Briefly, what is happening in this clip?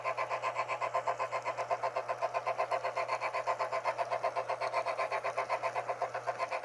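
Cuisinart CCJ-500 citrus juicer's motor spinning its reamer against a pressed grapefruit half.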